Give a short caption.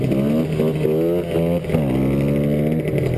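Husqvarna TE 125 dirt bike's single-cylinder engine revving hard, its pitch climbing and dropping again and again as wheelies are pulled.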